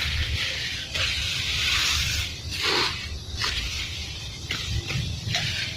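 Grass and leaves rustling with footsteps as someone walks through a grassy field, a hissing swish that swells and fades about once a second, with a couple of sharp clicks.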